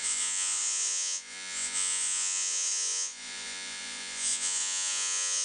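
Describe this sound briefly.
Wood lathe running at 2600 RPM with a steady motor hum.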